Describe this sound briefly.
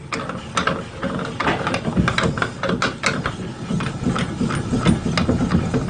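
Rapid ratchet-like clicking from the wood lathe's tailstock mechanism, worked by hand to bring the centre up against a bowl blank.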